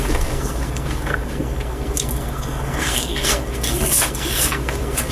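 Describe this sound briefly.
A person chewing and biting food close to the microphone.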